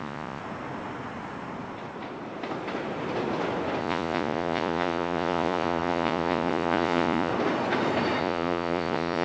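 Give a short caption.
A long passenger train crossing a steel lattice girder railway bridge: a steady rumble with the clickety-clack of wheels over rail joints.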